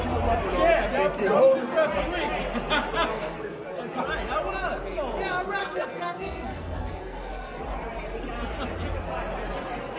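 Overlapping chatter of several people talking at once, with no single clear voice.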